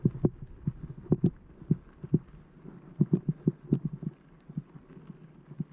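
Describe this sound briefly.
Mountain bike descending a rough dirt trail.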